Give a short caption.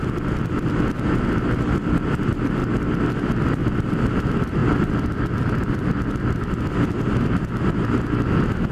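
Honda CG 150 Fan's single-cylinder four-stroke engine running steadily at highway cruising speed, with constant wind rush over the microphone.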